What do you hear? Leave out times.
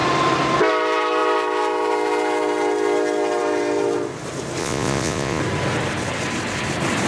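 CN freight train approaching and passing.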